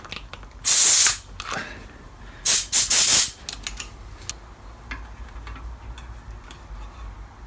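Compressed air hissing from an air-line tyre inflator and its quick-release hose coupling as they are connected: one loud blast about half a second in, then three or four quick short blasts about two and a half seconds in. Light clicks of the fittings are heard between them.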